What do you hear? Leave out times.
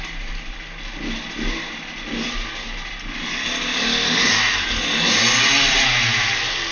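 Two-stroke Kawasaki KX dirt bike engine revving up and down over and over as it is ridden over rocks inside a concrete tunnel.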